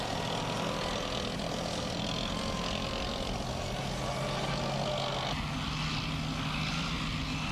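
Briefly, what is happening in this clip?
M109 155 mm self-propelled howitzer on the move: its Detroit Diesel V8 two-stroke engine running under load with tracks and running gear clattering. The engine note steps up and down several times as it drives.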